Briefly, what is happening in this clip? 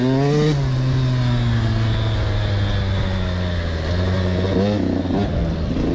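300 cc two-stroke enduro motorcycle engine being ridden and revved.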